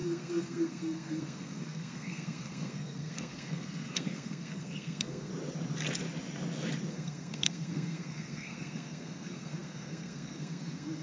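Outdoor ambience of insects and birds: a steady high insect drone with a few short rising bird chirps, over a low steady hum. A handful of sharp clicks come around the middle.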